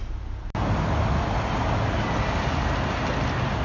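Road traffic passing close by: a steady rumble of engines and tyres. It breaks off sharply about a second in and comes back louder.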